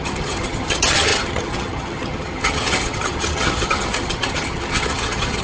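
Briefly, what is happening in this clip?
Clear plastic zip-top bag rustling and crinkling with small clicks as modelling clay is packed into it and sealed.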